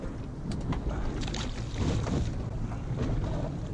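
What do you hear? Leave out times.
Wind buffeting the microphone over the low, steady rumble of a fishing boat at sea, with water lapping at the hull.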